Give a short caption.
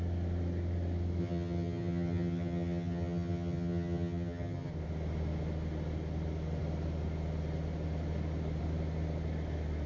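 Cessna 150L's Continental O-200 four-cylinder engine and propeller droning steadily in cruise, heard from inside the cockpit.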